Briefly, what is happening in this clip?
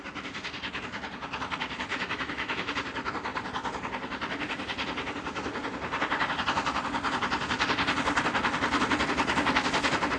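Steam locomotive No. 46100 Royal Scot, a three-cylinder LMS 4-6-0, working a train away from a station. Its exhaust beat and the running noise of the train grow steadily louder as it draws nearer.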